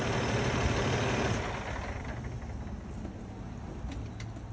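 Box truck engine idling with a steady low hum. The sound drops noticeably about one and a half seconds in and carries on more quietly.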